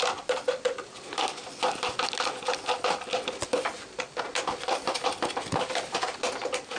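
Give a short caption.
Screwdriver tightening long screws into the plastic cyclone assembly of a Dyson V6 cordless vacuum: irregular small clicks and ticks of metal on hard plastic as the screws are turned and the parts are handled.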